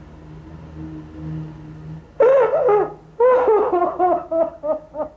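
A woman sobbing in broken, falling cries that start about two and a half seconds in and come shorter and faster toward the end. Before them there is only a faint low steady hum.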